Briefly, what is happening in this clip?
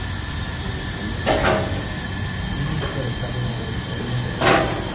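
Steady hiss of steam escaping from a 1-inch-scale (1:12) live steam locomotive, broken by four brief, louder bursts of hiss.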